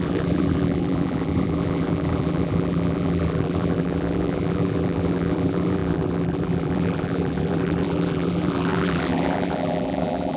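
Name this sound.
dirt bike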